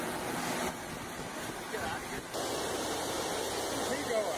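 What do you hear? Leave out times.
Turbulent orange acid mine drainage from the Gold King Mine spill rushing down the creek channel, a steady heavy roar of water mixed with wind on a phone microphone.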